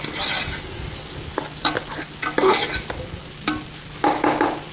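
A utensil stirring arborio rice into cooked onions and pancetta in a pot, with scattered scrapes and clicks against the pan and a quick run of three sharper knocks about four seconds in. The rice is being mixed in to take on the flavour of the fat before liquid is added.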